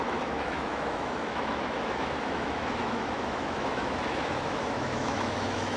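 Steady rumbling background noise at an even level, with no distinct bangs or pops.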